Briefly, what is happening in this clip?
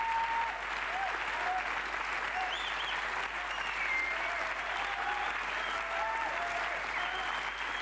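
Studio audience applauding steadily, with a few voices heard through the clapping.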